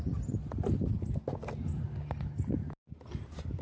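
Irregular light knocks, taps and rubbing from hands working clear double-sided tape and a flexible solar panel on a car's roof, with a brief drop to silence about three seconds in.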